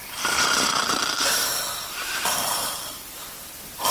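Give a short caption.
A person imitating snoring for sleeping sock puppets.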